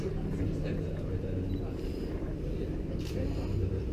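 A steady low rumble with faint, indistinct voices.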